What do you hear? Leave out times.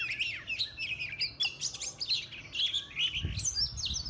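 Female oriental magpie-robin singing a long, fast, unbroken run of varied whistles and chirps.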